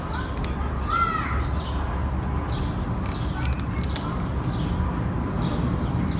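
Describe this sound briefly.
Bird calls.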